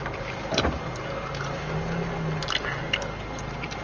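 Car engine and road noise heard from inside the cabin as the car creeps through a parking lot: a steady low rumble with a few faint clicks.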